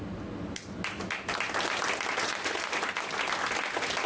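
Audience applause in a hall: a first few claps about a second in, quickly swelling into steady clapping from many hands.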